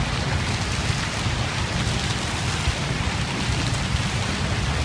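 Outdoor fountain: water pouring over a stone ledge and splashing into a pool, a steady rushing splash.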